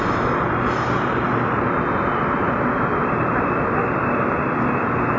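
Steady running noise of a Bangkok MRT Yellow Line monorail train, an even rumble and hiss, with a single short knock near the end.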